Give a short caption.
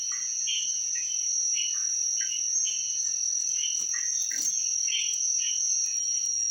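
Insect chorus: a steady, high-pitched trill with many short, irregular chirps overlapping it.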